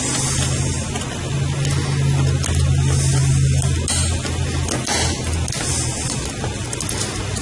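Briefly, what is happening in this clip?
An X-Acto knife blade snapping through the leads of a surface-mount chip one at a time while the chip is cut free of the circuit board.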